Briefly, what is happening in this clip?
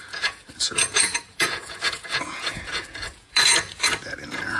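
Steel lug nuts spun by hand down wheel studs.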